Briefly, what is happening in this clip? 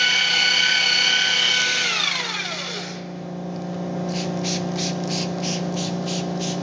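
Makita electric rotary polisher with a wool pad running at a steady whine as it buffs a wet solid-surface countertop.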